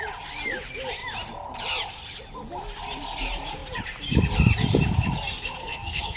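Wild birds chirping and calling over a steady hum, with a louder low rumbling burst about four and a half seconds in and another shortly before the end.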